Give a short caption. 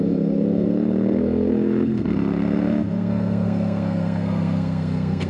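Yamaha MT-07's parallel-twin engine through an aftermarket IXIL exhaust, heard while riding: it revs up through the gears, with a short dip in pitch at each gearchange, eases off and pulls away again several times. Wind rushes over the microphone.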